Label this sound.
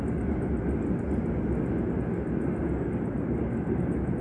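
background noise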